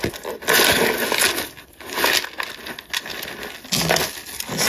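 Plastic bag crinkling in several bursts as it is handled and rummaged through.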